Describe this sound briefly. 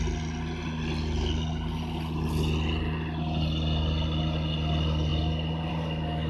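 CASE 450 DX mini tandem-drum road roller's engine running steadily as the machine drives across turf, growing louder as it approaches.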